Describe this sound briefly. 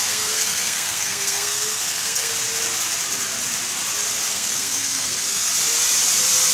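N gauge model train of a Keikyu 600 series running on layout track: a steady hissing rumble of wheels on rail, with a faint motor whine that wanders up and down in pitch.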